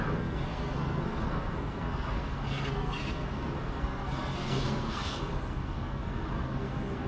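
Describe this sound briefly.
City road traffic: a steady hum of vehicle engines and tyres.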